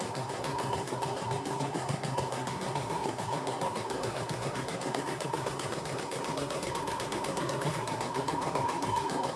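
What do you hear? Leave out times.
CNY E960 embroidery machine stitching a design: a continuous rapid needle chatter over a steady motor whine that shifts slightly in pitch now and then.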